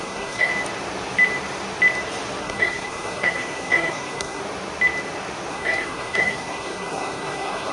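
Panasonic cordless phone handset's keypad beeping as a number is dialled: about ten short, high beeps at uneven intervals, which stop about six seconds in.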